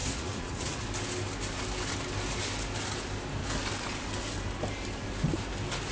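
Aluminium foil crinkling and rustling as a burrito is wrapped and rolled in it by hand, over a steady low hum, with one short knock about three-quarters of the way through.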